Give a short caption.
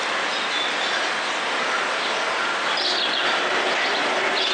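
Steady background noise.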